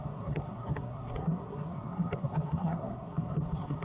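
Computer keyboard being typed on: irregular key clicks over a steady low hum.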